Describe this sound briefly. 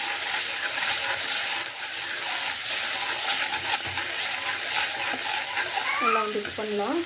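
Ground spice paste sizzling in hot oil in a pan as a spoon stirs it round, a steady frying hiss.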